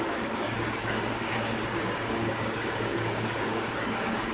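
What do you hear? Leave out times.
New York City Subway R160 car standing at the platform, giving a steady hum and hiss.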